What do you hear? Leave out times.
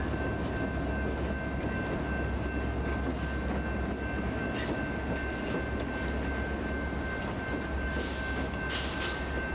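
Freight cars of a Union Pacific local train rolling steadily past over a grade crossing, with constant wheel-on-rail noise and clatter.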